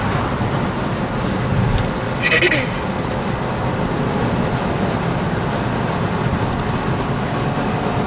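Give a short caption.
Porsche Panamera S's 4.8-litre V8 heard from inside the cabin as the car pulls away and accelerates.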